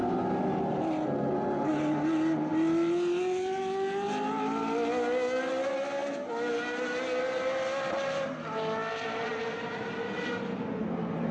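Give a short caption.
Lola T280's Cosworth DFV V8 racing engine at high revs on track. Its pitch climbs in repeated steps through upshifts and falls away at times as it lifts and downshifts.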